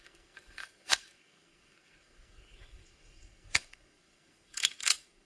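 Sharp metallic clicks and clacks of a SIG Sauer P226 Mk25 pistol being handled: single clicks, the loudest a little over a second in, and a quick pair near the end.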